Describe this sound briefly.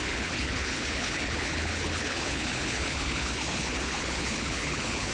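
Heavy rain runoff rushing over a street storm-drain grate and pouring into it during a downpour, a steady loud wash of water. The drain is taking the water even though litter is caught on the grate.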